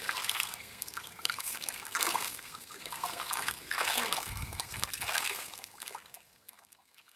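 A hand moving through shallow stream water, sloshing and trickling in several uneven surges, with a low bump about four and a half seconds in. It fades out near the end.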